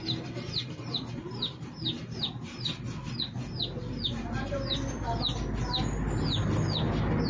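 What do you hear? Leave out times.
Chick peeping over and over.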